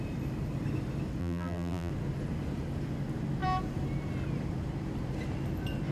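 Steady low engine drone of vessels working in the harbour. About three and a half seconds in comes a short, high pitched beep.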